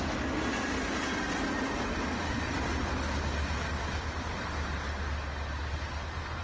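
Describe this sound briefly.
An EMD SD40-2 diesel locomotive sounds its air horn in three blasts as it approaches, the last one louder as it passes, over the 16-cylinder two-stroke engine's rumble that builds as it nears.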